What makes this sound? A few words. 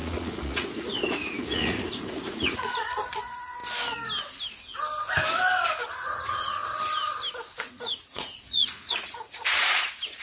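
chicken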